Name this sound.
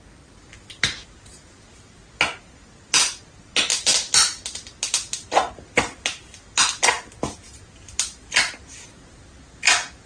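slime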